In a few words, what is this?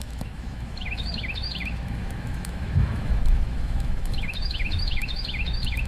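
campfire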